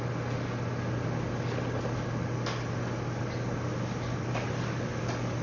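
Steady low mechanical hum over an even hiss, with two faint clicks about two and a half and four seconds in.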